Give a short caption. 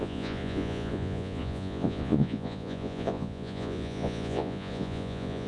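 Steady rain falling.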